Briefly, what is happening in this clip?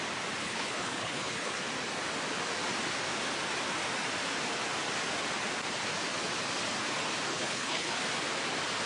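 Whitewater rapids of the Niagara River rushing: a loud, steady, unbroken noise of churning water.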